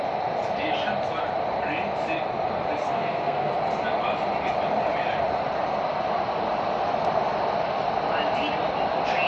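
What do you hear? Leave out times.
Delhi Metro Magenta Line train running at speed through an underground tunnel, heard from inside the carriage as a steady, even rushing rumble.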